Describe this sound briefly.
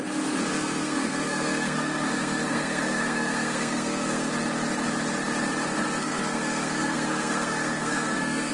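Suzuki outboard motor on an inflatable boat running steadily at speed, a constant engine tone over rushing water.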